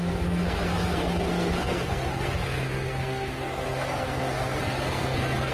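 Motorboat engine running offshore, a steady hum that drops to a lower pitch about one and a half seconds in, over small waves washing onto the beach.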